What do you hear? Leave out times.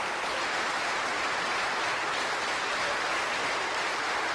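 Long standing ovation.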